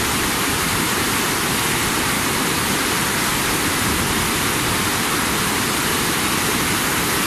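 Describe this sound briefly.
Steady, loud rush of a river in flood after a typhoon, swollen brown water churning over rocks and rapids. Before it, wind buffets the microphone briefly.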